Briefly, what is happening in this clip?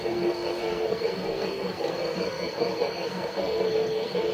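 H0-scale model narrow-gauge steam locomotive running with a coach up a mountain layout's track: a steady mechanical hum with held mid-pitched tones that shift now and then, and a thin high whine over it.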